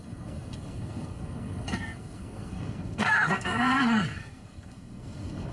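Steady low rumble of storm wind against a stopped car, heard from inside the cabin. About two and a half seconds in, a person in the car lets out a loud throat-clearing cough lasting about a second.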